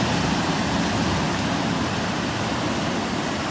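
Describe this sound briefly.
Ocean surf breaking on a sandy beach.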